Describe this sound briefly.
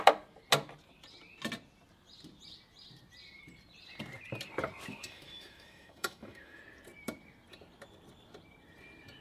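Scattered clicks, knocks and rattles of hands handling an aluminium transmission oil cooler and its metal line fittings at a car's front end, with birds chirping in the background.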